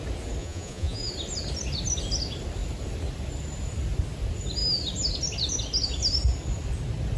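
A small bird singing two short phrases of quick, high, jumbled notes a few seconds apart, over a steady low outdoor rumble, with a single low thump near the end.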